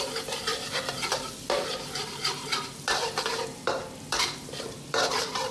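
Metal spatula scraping and clinking against a stainless steel wok, stirring minced garlic and butter frying in oil, with sharp strokes about once a second over a light sizzle as the butter melts.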